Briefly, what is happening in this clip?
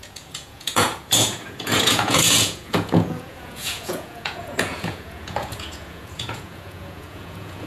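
Scattered clicks and knocks of small tools, wire and plastic parts handled on a workbench.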